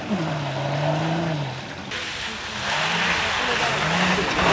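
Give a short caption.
Rally car engine revving up and down through gear changes, with tyres sliding and skidding on snowy, icy tarmac as the car corners, heard across several cut shots.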